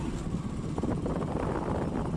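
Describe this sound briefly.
Two-wheeler engine running steadily while riding along a road, with road and wind noise.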